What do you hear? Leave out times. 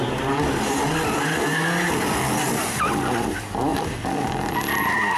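Rally car engine under hard driving, its pitch repeatedly climbing and dropping as it accelerates, shifts gear and lifts off for corners.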